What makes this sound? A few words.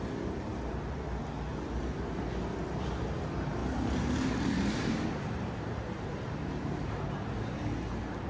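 road traffic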